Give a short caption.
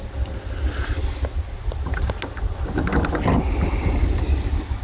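Handling noise from a 1:50 scale diecast Kenworth T909 model being picked up and turned by hand on a metal checker-plate base.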